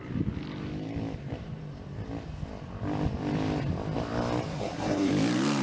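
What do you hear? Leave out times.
Off-road rally motorcycle engine approaching and passing close at speed, revving up and down through the gears and getting louder as it nears. The engine is loudest as the bike slides by, with quick throttle rises and falls.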